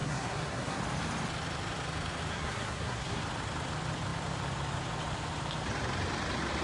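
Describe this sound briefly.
Steady low rumble of vehicle engines and traffic.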